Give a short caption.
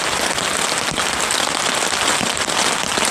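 Steady rain falling on a tarp overhead: an even hiss with many separate drops ticking on the fabric.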